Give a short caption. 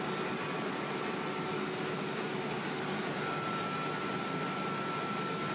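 Large electric water pump sets running in a pump house.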